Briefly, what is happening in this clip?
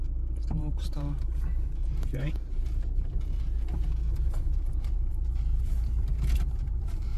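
Cabin sound of a Lada Samara 1500's four-cylinder engine running at low revs while the car crawls over a rough dirt track: a steady low drone under frequent clicks and knocks from the body and suspension.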